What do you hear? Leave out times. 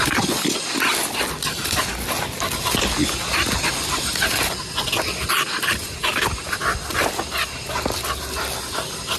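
American bully dog panting.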